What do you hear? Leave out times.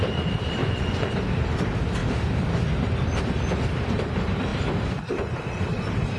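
New York City Subway train of R160-series cars running past on a sharp curve of an elevated steel structure: a loud, steady rumble with wheel clatter.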